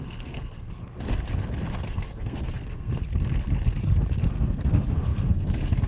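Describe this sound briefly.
Wind rumbling on the microphone at riding speed over the clatter of an NS Fuzz downhill mountain bike on a rough dirt trail: tyres on dirt and roots, with the chain and frame knocking and rattling over bumps.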